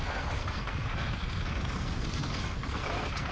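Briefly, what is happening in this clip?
Wind rumble on the microphone with frequent sharp knocks and rattles from a mountain bike riding fast down a rough, dusty trail.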